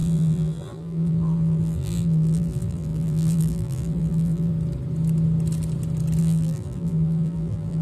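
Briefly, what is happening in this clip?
Cabin drone of a four-engined Airbus A340 with its engines running at low power on the ground.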